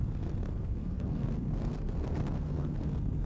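Loud, steady wind rush on the microphone over a motorcycle's engine and tyre noise at highway speed.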